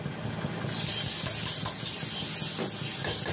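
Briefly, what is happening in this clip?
Mechanical power hammer forging a red-hot steel sickle blank.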